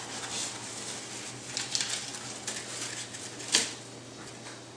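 White packing tissue rustling and crinkling as a statue's hand piece is dug out and handled, with one sharp click about three and a half seconds in.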